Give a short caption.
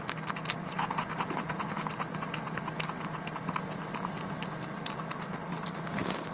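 Close-miked eating sounds: biting and chewing a wafer and strawberry tiramisu, with many small clicks and scrapes of a plastic fork in a plastic tray. A steady low hum runs underneath.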